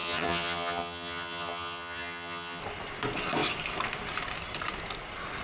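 Pot of chicken-feet soup with soy sauce boiling, a faint steady bubbling broken by a few sharp clicks, the loudest about half a second in and about three and a half seconds in.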